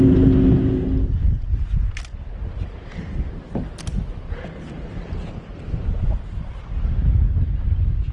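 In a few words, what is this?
boat motor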